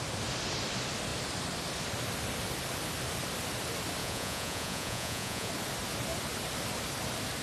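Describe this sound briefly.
Kapuzbaşı waterfall rushing steadily: an unbroken hiss of falling water, strongest in the high range, with no change in level.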